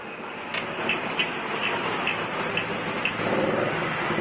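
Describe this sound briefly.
Small electric screwdriver motor running in two short bursts, each spinning up, holding its pitch and winding down, over a steady low drone with a few small clicks.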